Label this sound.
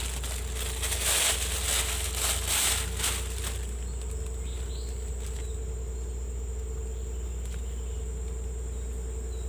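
insects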